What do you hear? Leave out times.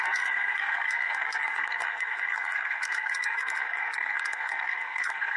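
Steady hiss of water running from a kitchen faucet through the sink plumbing, with frequent small clicks and crackles.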